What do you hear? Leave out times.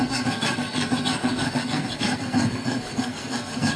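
Piercing saw cutting brass at a clock wheel held in a vise, the fine blade rasping in a steady run of quick, short strokes.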